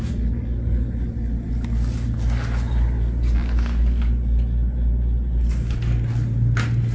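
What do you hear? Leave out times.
A steady low hum, with scattered scuffs and rustles on top.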